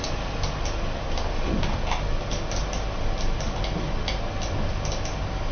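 Computer mouse clicking: a string of short, sharp clicks, some in quick pairs, over a steady low background hum.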